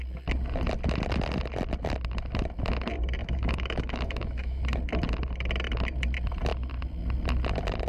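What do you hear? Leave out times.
YT Capra 27.5 mountain bike riding fast down a dirt trail, heard from a bike-mounted GoPro: wind rumbling on the microphone over tyre noise and constant rattling of the bike over rough ground.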